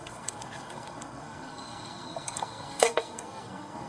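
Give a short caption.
Honda engine's plastic air cleaner housing knocking and clicking against the engine's metal parts as it is twisted into place by hand.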